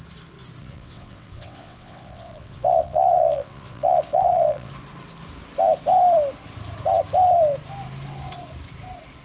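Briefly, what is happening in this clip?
Spotted dove cooing, its notes coming in close pairs.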